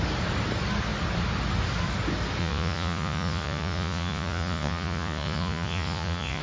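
Outdoor background noise: a steady low rumble and a thin high steady drone, with a few faint short chirps near the middle and a single sharp click about five seconds in.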